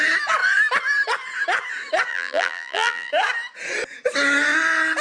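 A person laughing hard: a run of breathy ha-ha pulses, about two or three a second, between held high-pitched voiced notes at the start and near the end.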